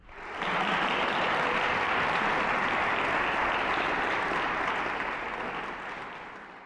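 Audience applauding, breaking out sharply about half a second in, holding steady, then dying away near the end.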